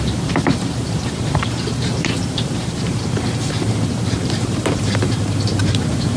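A few sharp clicks from buttons being pressed on a Roland SB808EX sampler's front panel, the sharpest about one and a half seconds in, over a faint low steady hum.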